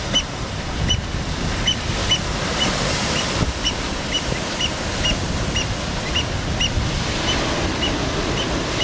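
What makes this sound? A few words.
oystercatcher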